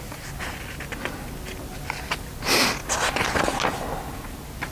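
Sheets of printer paper handled and turned on a tabletop: faint rustles and small ticks, with one louder page-turn swish about three seconds in.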